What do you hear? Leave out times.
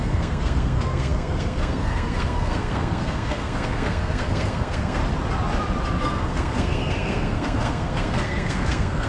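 Double chairlift running, heard from a moving chair: a steady rumble with light, regular clatter from the haul rope and chair passing over the tower sheaves, and a few faint squeals.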